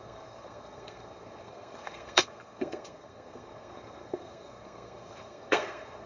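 Pressure flaking a cherry quartz slab with a metal-tipped pressure flaker: two sharp snaps as flakes pop off the edge, under two and a half seconds in and about five and a half seconds in, with a few fainter ticks between them.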